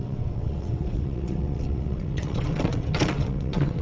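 A short run of clicks and knocks about two and a half to three and a half seconds in, as a panelled door's handle and latch are worked and the door is pushed open. A steady low hum sits underneath.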